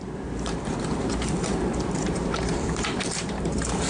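Handling noise from a small plastic security camera being turned over in the hands, with a few short clicks and taps over a low, steady rumble.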